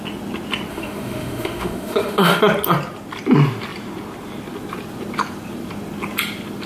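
A person chewing lobster meat open-mouthed, with wet smacking and soft clicks throughout. A brief vocal sound comes about two and a half seconds in.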